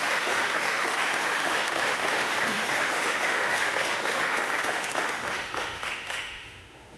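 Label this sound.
audience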